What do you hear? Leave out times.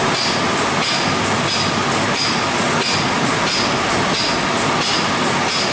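WashTec SoftWash rollover car-wash gantry brushing a car: a steady wash of spinning brushes and water noise.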